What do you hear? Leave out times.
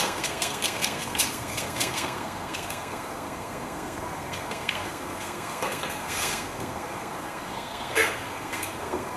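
Palette knife scraping and tapping as acrylic paint is worked onto paper.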